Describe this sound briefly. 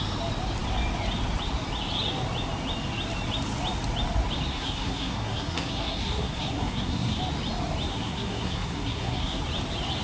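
Outdoor ambience of small birds chirping over a steady low rumble.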